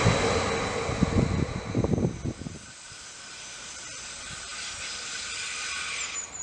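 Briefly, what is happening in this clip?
Stadler FLIRT electric multiple unit passing close by: a rumble of wheels on rails with a steady high whine, growing louder as it approaches and fading as it goes.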